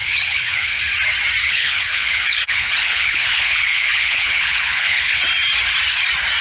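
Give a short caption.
Flock of wild parrots calling together.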